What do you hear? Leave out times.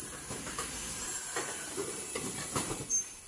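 Automatic N95 cup mask machine running.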